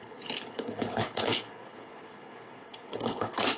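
A screw punch is pushed down through thick card twice, punching two holes. Each press gives a short run of sharp clicks, the first about half a second in and the second near the end.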